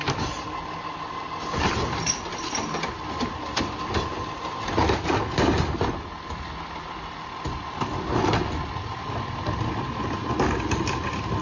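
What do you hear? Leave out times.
Front-loading garbage truck with a Heil Curotto-Can automated arm working a route: a steady high whine runs throughout.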